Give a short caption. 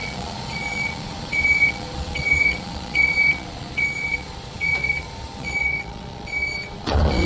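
Press-type rear-loader garbage truck running its compaction cycle: the engine and hydraulics rise and fall in pitch, with a few metallic clunks.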